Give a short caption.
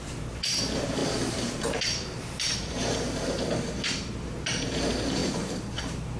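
Irregular sharp knocks and clicks of a rolling pin and a hand tool against a wooden table as dough is rolled out and trimmed, over a steady low hum.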